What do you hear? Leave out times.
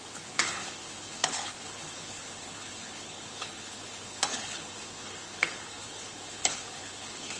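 Tuna balls deep-frying in a pan of hot oil: a steady sizzle, with irregular sharp taps and pops as a slotted metal spoon stirs and turns them in the pan.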